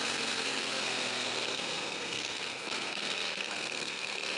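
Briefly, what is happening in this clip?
KTM 950 Adventure's V-twin engine running under load.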